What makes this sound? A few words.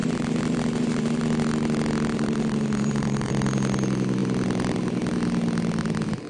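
truck engine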